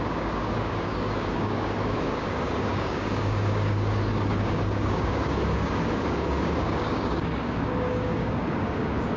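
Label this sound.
traffic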